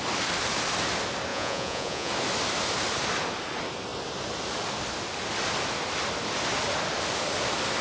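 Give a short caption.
Blizzard wind blowing steadily, rising and falling in gusts.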